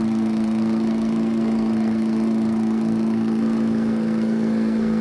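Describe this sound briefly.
Murray push mower with its 1978-era Briggs & Stratton single-cylinder engine running steadily and evenly, a strong unbroken hum. The owner calls the engine a great runner.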